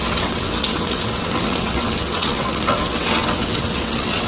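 Food frying in oil in a pan: a steady sizzle with faint scattered crackles.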